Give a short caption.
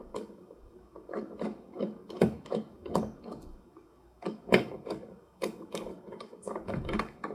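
T9 Torx screwdriver clicking and tapping against screws and hard plastic while undoing the inner brew nozzle of a Philips coffee machine, a run of irregular small clicks.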